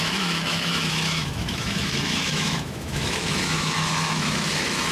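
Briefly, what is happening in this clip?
Big Sterling Performance marine engines on a 38-foot Skater catamaran running hard with a loud, steady, deep drone. The drone is broken by several short dips.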